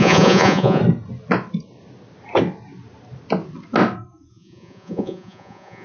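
Acrylic paint tubes clattering as they are rummaged from a pile for about a second, then set down on a tabletop one at a time: four sharp knocks over the next few seconds, the last the loudest.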